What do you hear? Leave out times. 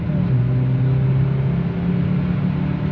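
The 2.2-litre four-cylinder engine of a 2000 Toyota Camry, heard from inside the cabin, pulling hard at high revs under full acceleration.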